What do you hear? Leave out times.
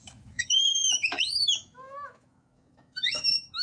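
A baby monkey gives repeated high-pitched, whistle-like squeaks and chirps that glide up and down in pitch, in short bursts.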